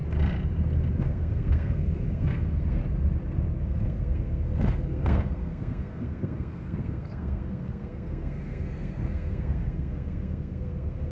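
Car interior noise while driving slowly: a steady low rumble of engine and tyres, heard from inside the cabin. A few light knocks come through, most plainly around four and a half to five and a half seconds in.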